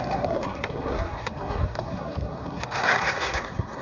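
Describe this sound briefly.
Freestyle skateboard wheels dragging and scraping sideways across a painted court surface as the board pivots off the nose and carves around backwards, the wheels held in full contact with the ground.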